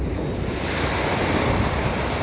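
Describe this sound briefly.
Wind buffeting the microphone over small waves washing in at the water's edge.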